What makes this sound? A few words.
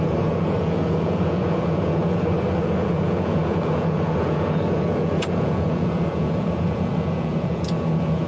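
turboprop engine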